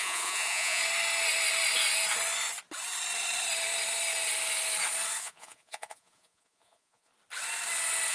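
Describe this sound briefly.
12-volt Black & Decker cordless drill boring 1/4-inch pilot holes through hardboard fascia into the wood behind, with a steady motor whine.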